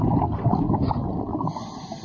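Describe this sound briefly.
Underwater water noise heard through a camera housing.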